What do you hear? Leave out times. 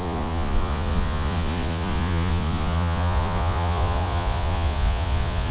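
Steady rushing of water pouring over a concrete pond spillway, with wind rumbling on the microphone.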